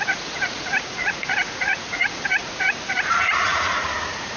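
Wild turkeys calling: a run of about a dozen short yelping notes at a steady pace, then a gobble about three and a half seconds in.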